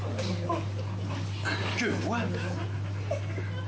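Sparse vocal exclamations from a stage performer: a short "oh" near the start and a sharper falling vocal sound about two seconds in. A steady low electrical hum runs underneath.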